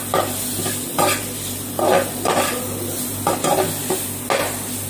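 A metal slotted spoon scraping and clinking against a metal frying pan as sliced tomatoes, onions and carrots are stirred, about eight irregular strokes. Under the strokes is a steady sizzle of the vegetables frying in a little oil.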